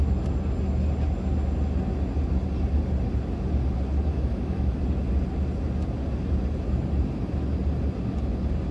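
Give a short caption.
Airliner cabin noise during the approach to landing: a steady low rumble of the jet engines and rushing air.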